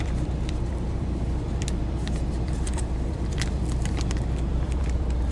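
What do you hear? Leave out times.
A steady low engine hum under a run of small clicks, scrapes and crinkles from a spoon, a glass French press and a coffee bag being handled.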